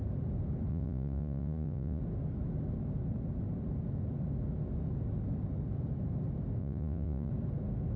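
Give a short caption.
Loud, steady airliner cabin noise at cruise: the even low rumble of jet engines and rushing airflow, with no separate thunder or other events standing out.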